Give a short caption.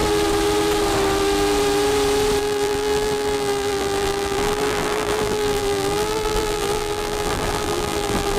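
Motor and propeller of a small FPV model plane, heard close from its onboard camera: a steady, loud buzz whose pitch dips and rises slightly with throttle, over a rush of wind noise.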